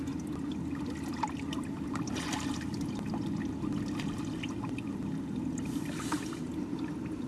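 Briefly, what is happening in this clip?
Underwater ambience of a scuba diver's regulator.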